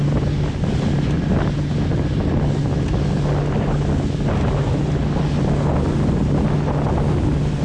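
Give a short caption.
A small fishing boat's engine drones steadily under way.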